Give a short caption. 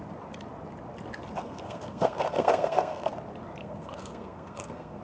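Caramel popcorn being eaten close to the microphone: scattered faint crunches of chewing.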